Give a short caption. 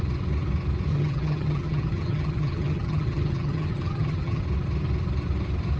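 Scania OmniDekka double-decker bus's diesel engine running steadily, heard from inside the passenger saloon as an even low hum with no change in pitch.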